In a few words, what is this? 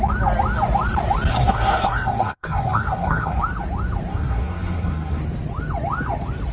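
siren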